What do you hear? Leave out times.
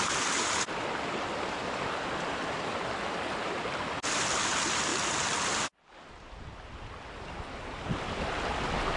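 Small mountain creek flowing over rocks, a steady rush of water.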